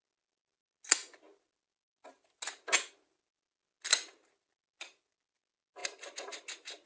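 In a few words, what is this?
bolts and nuts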